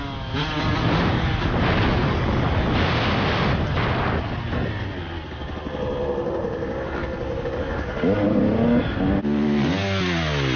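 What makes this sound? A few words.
dirt bike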